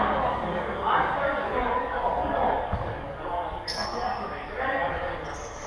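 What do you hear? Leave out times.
Indoor football being played in a sports hall: players' voices calling out on and off, with the ball thudding as it is kicked and bounces on the hall floor. The sounds echo in the hall.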